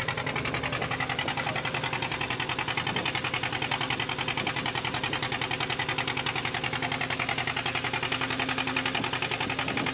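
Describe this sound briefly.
A fishing boat's engine running steadily at a constant speed, with a fast, even chugging.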